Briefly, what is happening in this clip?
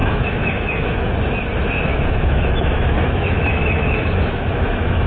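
Steady low buzz of a honeybee colony over an open hive box.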